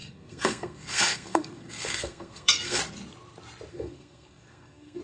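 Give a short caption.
A spoon knocking and scraping against the side of a stainless steel cooking pot as vegetables in water are stirred. The knocks are short and irregular.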